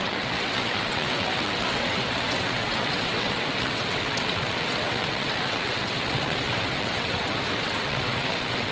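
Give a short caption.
Heavy rain falling steadily on a leafy tree: a dense, even hiss with a few faint drop ticks scattered through it.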